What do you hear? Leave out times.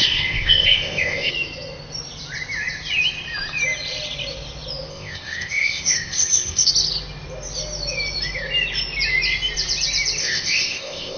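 Several songbirds singing over one another, a dense mix of high chirps and quick rattling trills.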